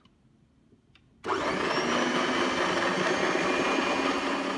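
A few light clicks, then about one and a half seconds in an electric hand mixer on its stand starts up with a rising whine and runs steadily. Its beaters are whisking egg whites and a pinch of salt in the bowl, the first stage of beating them to a foam.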